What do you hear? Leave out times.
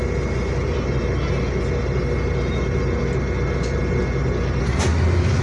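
VDL DB250 double-decker bus's diesel engine and automatic gearbox heard from inside the passenger saloon.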